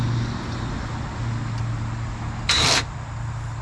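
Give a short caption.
A steady low motor hum.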